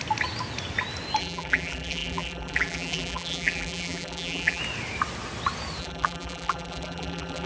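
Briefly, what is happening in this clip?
Steady rain falling.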